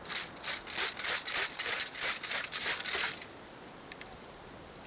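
Pebbles and gravel rattling in a perforated metal beach scoop as it is shaken to sift out a find: a fast run of rattles, about four a second, that stops about three and a half seconds in.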